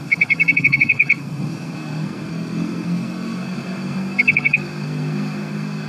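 Yellow-vented bulbul calling: a fast run of about ten repeated, rising-in-loudness chattering notes. A few seconds later comes a shorter, quieter run of four.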